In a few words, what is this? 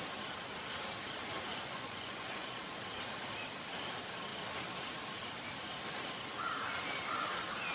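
insects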